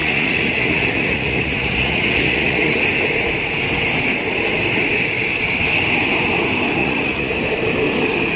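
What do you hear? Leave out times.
Passenger train coaches rumbling and clattering past on the rails, with a steady high-pitched tone over the noise.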